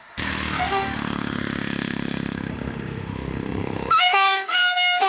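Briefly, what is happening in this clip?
A rapid series of short French train horn blasts from several different trains, one after another, with the pitch stepping from blast to blast.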